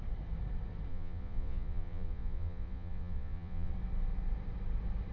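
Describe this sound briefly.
Onboard sound of a JR Hokkaido 721 series EMU motor car (KuMoHa 721) under power: its MT61 DC traction motors with thyristor phase control give a deep steady hum, and the 4.82 gear-ratio drive adds a gear and motor whine. The whine climbs slowly in pitch as the train accelerates, in several overlapping tones.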